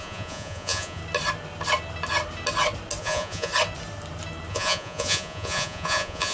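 Wooden chopsticks scraping and knocking against a non-stick frying pan as stir-fried green peppers are pushed out into a porcelain bowl. From about half a second in there is a quick, irregular run of clicks and scrapes.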